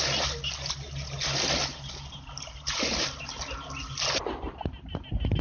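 Muddy water being bailed with a plastic bucket and flung out, splashing about four times, roughly once every second and a half. Near the end, a low rumble and a few thuds.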